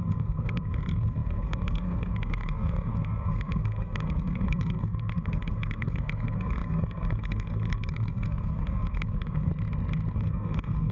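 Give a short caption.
Steady, loud low rumble of wind buffeting and road vibration picked up by a bicycle-mounted camera, riding at race pace in a pack on a dirt road.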